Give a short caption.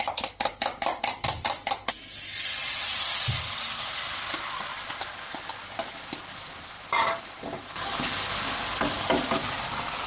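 Egg omelette sizzling as it fries in a pan on a gas stove, with a spatula scraping and knocking against the pan.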